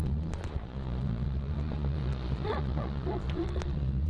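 Wind buffeting the microphone, a loud steady low rumble, with faint voices briefly in the middle.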